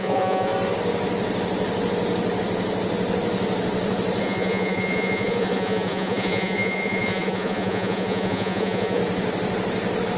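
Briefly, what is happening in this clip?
Long Island Rail Road equipment train of bilevel coaches after an emergency brake application, with a steady ringing tone throughout.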